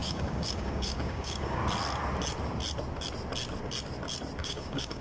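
Socket ratchet with an extension and 27 mm socket clicking in a steady run, about four clicks a second, as it unscrews the cartridge oil filter housing cap on top of the engine.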